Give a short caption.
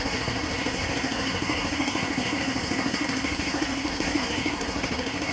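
Engine running steadily to drive a boom sprayer's high-pressure pump.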